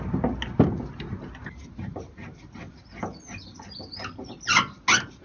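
Hand tools clicking and knocking on the metal bracket of a VW T4 sliding door's lower roller as it is fastened in place, with one sharp knock about a second in. A bird chirps faintly midway, and three short scraping sounds come near the end.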